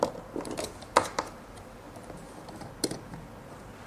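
A handful of short, sharp plastic clicks and taps, spaced irregularly: an Ethernet patch cord's RJ45 plugs being handled and pushed into the ports of an outdoor Wi-Fi access point and a PoE extender.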